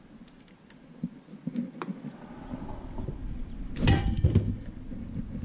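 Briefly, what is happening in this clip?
Handling noise from working on a robot's wheel hub: scattered small clicks of metal parts.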